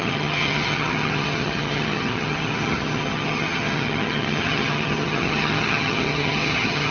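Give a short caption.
Bell 206B JetRanger running on the ground with its main rotor turning: the Allison 250 turboshaft gives a steady high whine over the rotor's rushing noise.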